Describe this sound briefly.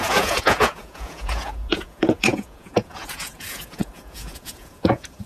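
Small plastic cosmetic jars and a nail brush being handled on a table.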